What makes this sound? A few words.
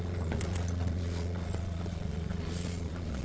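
footsteps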